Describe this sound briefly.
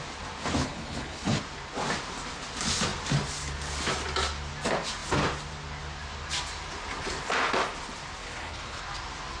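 Cardboard boxes being handled: picked up, carried, set down with knocks and thuds, and a flap pulled open with rustling.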